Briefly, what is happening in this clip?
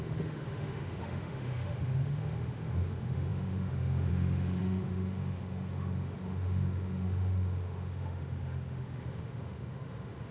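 Road traffic with vehicle engines running at a slow crawl.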